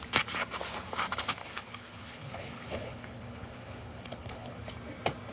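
Computer mouse clicking, with a quick cluster of sharp clicks about three and a half seconds in, among scattered light knocks over a steady low room hum.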